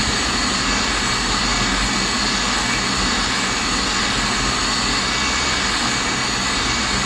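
Hot-air rework gun of a Soldron 858D station blowing steadily, its fan on a medium air setting, a constant even rush of air as it heats and dries a phone circuit board.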